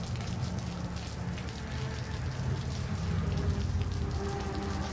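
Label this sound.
rain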